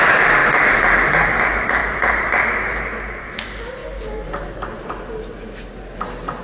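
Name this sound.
table tennis ball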